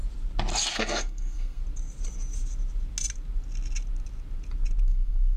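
Steel ruler scraping and clicking against a steel knife blade as it is laid along the blade: one longer scrape about half a second in, a sharp click about three seconds in and a few small ticks, over a steady low hum.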